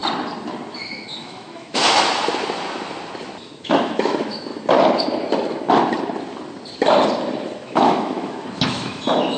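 Padel rally: a padel ball struck back and forth with solid padel rackets, a sharp pop about once a second from about two seconds in, each hit echoing in the large hall.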